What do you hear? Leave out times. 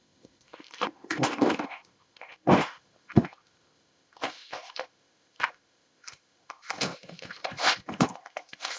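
Foil wrapper of a pack of football trading cards being torn open and crinkled by hand, in irregular bursts of crackling and tearing with short pauses.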